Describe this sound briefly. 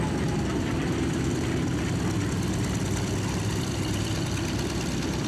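Twin radial piston engines of a Douglas A-26 Invader running at low taxi power as the bomber rolls past: a loud, steady low rumble.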